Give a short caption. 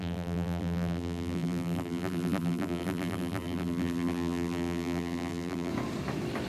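A motor vehicle engine running steadily, its pitch drifting slightly, with a few faint clicks.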